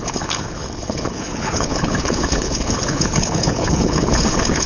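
TM Racing MX250 dirt bike coasting downhill on a dirt trail with its engine off: knobby tyres rolling over dirt and roots, with the chassis rattling and knocking. It grows louder as the bike gathers speed.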